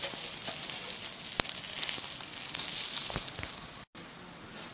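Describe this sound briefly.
Whole koral fish sizzling on a charcoal grill as it is basted, a loud hiss with scattered crackles and pops.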